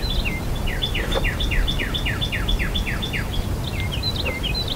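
A songbird singing: a quick run of about ten down-slurred notes, roughly four a second, with shorter chirps before and after it.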